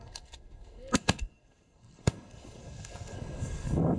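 Shotgun shots at incoming ducks: a sharp shot at the very start, two more in quick succession about a second in, and a last one just after two seconds.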